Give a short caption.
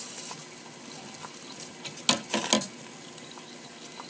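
Wilesco D5 toy steam engine's boiler simmering with a faint steady hiss as it builds pressure toward lifting its safety valve. A few sharp metallic clicks and taps come from hands on the engine.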